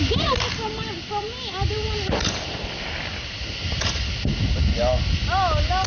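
Handheld Roman candle firing: three sharp pops, evenly spaced about a second and a half to two seconds apart.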